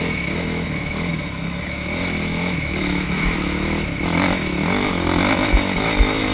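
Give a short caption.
Off-road motorcycle engines revving.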